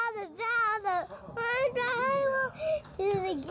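A young child singing in a high, wavering voice, holding a few long notes with short breaks between them.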